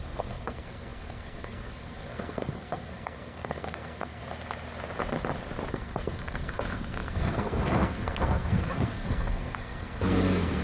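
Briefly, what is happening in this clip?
Pickup truck engine running at low speed with scattered clicks and crackles.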